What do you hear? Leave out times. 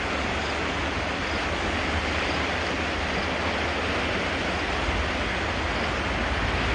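Steady rush of a whitewater river running through rapids.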